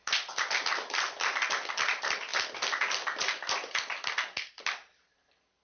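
Audience clapping at the close of a lecture. It starts abruptly, runs as a dense patter of claps and dies away about four and a half seconds in.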